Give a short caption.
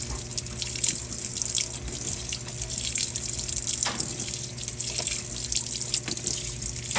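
Brastemp Vantage top-load washing machine filling.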